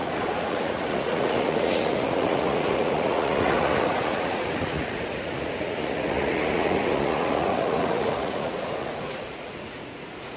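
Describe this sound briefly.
Ocean surf breaking and washing up a sandy beach.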